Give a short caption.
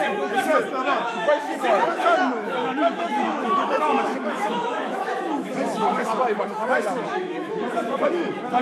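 A crowd of many people talking at once in a large room, their voices overlapping into a dense, continuous chatter with no single voice standing out.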